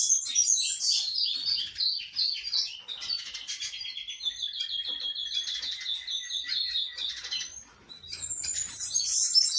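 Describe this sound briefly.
Caged songbird singing.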